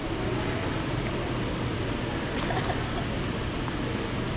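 Steady fast-food restaurant background noise: an even wash of sound with a low hum underneath and no single distinct event.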